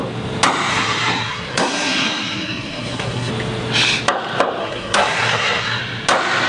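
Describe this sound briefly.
Hangar workshop noise: about ten sharp bangs and knocks at irregular spacing over a steady background hum.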